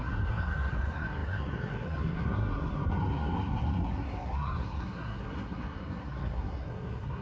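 Fire department emergency vehicle siren on a slow wail: the tone sweeps up sharply about half a second before the start and again about four seconds in, then glides slowly down, over a low rumble of engines and traffic.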